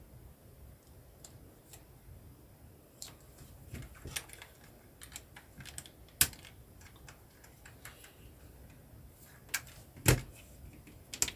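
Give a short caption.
Plastic LEGO bricks being handled and pressed together: irregular sharp clicks and snaps.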